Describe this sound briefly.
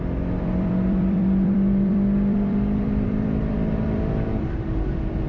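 VW Golf 7.5 GTI TCR's turbocharged 2.0-litre four-cylinder engine under hard acceleration, rising in pitch and shifting up several times.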